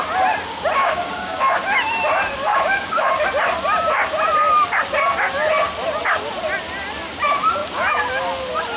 Sled dogs along the Dranse River 1945 Liddes, Suisse - Sled dogs ready to go
Recording near a little river over the bridge. Approx 10 dogs ready to tow a sleg. Its cold and the snow is on the pine and the flor. We can hear the small river.
Recording with zoom H1n and proced.